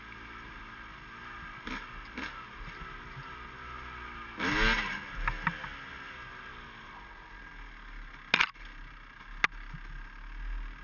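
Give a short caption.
Dirt bike engine running as the bike is ridden along a rough trail, with clatter and several sharp knocks from the bike jolting over bumps.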